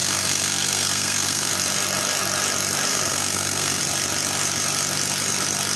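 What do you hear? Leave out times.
Catpower 4226 cordless impact wrench hammering steadily as it drives a 30 mm self-cut bit into a wooden beam.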